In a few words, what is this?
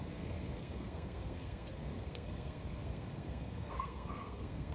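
cardinal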